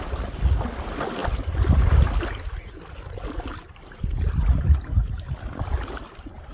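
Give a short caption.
Wind buffeting the microphone in irregular low rumbles, over a steady rushing hiss of wind and water.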